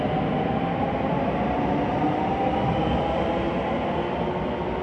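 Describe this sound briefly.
An IR Ishikawa Railway 521-series electric train pulling out and accelerating away. The traction motors whine with a pitch that climbs steadily over a continuous rumble of wheels on rail, and the sound grows louder as the train gathers speed.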